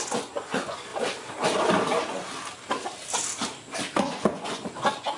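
Noisy eating from a feed pan: irregular wet smacks and chomps in quick succession, with short animal grunts among them.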